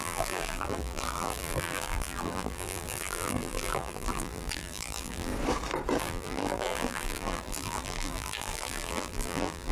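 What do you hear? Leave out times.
Ice being chewed and crunched close to the microphone, a dense run of crackling bites, with a metal spoon scooping into a crumb-coated ice cake.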